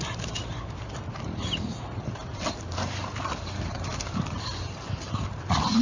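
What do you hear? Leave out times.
Dogs moving about on gravel: scattered soft scuffs and clicks.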